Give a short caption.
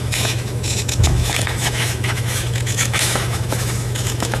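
Small scissors snipping through folded A4 paper: quiet, irregular snips with paper rustling as the sheet is turned, a few snips sharper than the rest.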